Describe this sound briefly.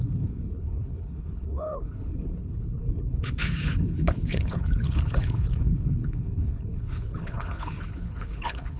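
Kayak being paddled on flat water: a steady low rumble of water and air against the plastic hull.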